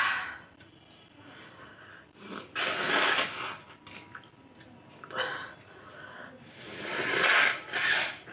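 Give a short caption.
A woman sneezing several times, some sneezes preceded by a rising, breathy build-up, with quieter breathing and sniffing between them.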